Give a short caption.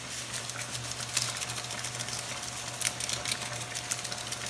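Chicken adobo sauce simmering in a pan, crackling and popping with quick, irregular bubbles, over a steady low hum.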